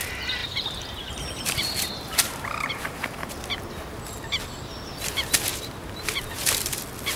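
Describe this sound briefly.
Pond wildlife ambience: many short, sharp animal calls and clicks at irregular intervals, with a few brief higher-pitched bird calls among them.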